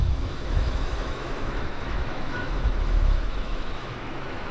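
Loud outdoor rumble, heaviest in the low end and rising and falling unevenly, over a steady background hiss.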